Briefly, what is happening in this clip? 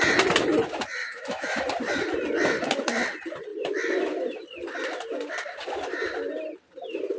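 A flock of domestic pigeons cooing continuously, many birds overlapping, with short bursts of clattering now and then.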